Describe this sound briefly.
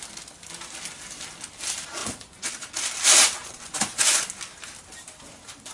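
Crumpled packing paper and cardboard rustling and crackling as they are pulled out of a box while a new motorcycle exhaust is unpacked.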